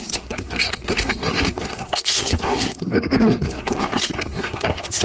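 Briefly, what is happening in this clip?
Close-miked crunching bites and chewing of crispy sauced fried chicken.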